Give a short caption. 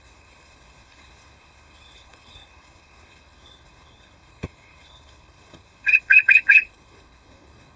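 Yellow-vented bulbul singing.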